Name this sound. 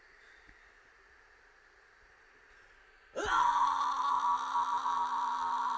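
singing voice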